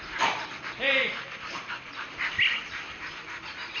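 A dog gives a single short bark about a second in, after a sharp click; a brief high-pitched sound follows later.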